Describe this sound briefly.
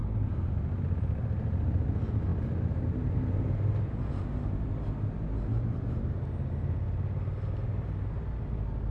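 Motorcycle engine running under way, a steady low drone with its pitch shifting slightly with the throttle, under wind and road noise.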